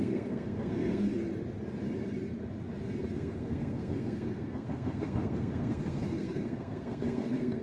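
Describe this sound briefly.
Freight train covered hopper and tank cars rolling past close by at speed: a steady heavy rumble of steel wheels on rail, with wheel clicks repeating in a regular rhythm.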